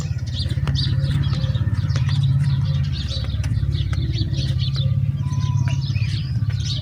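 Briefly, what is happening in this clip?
Small birds chirping in quick, scattered calls, over a steady low hum.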